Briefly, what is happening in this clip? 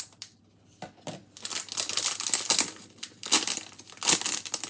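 Packaging of a chocolate fondue kit being unwrapped.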